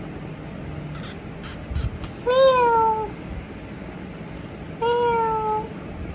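A kitten meowing twice, about two and a half seconds apart, each meow rising and then sliding slightly down in pitch.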